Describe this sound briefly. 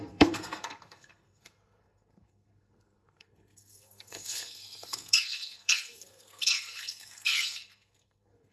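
Slime being handled and squeezed. A few sharp clicks and soft squelches come first.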